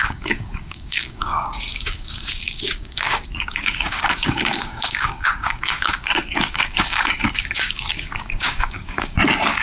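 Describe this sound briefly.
Close-miked biting and chewing of a sauce-coated Korean fried chicken (yangnyeom chicken) drumstick: repeated crisp crunches of the fried coating, with wet chewing in between.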